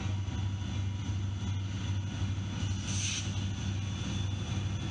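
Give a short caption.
Norfolk Southern diesel freight locomotives running past with a steady low engine throb. The lead unit sounds its air horn in the long-long-short-long grade-crossing pattern.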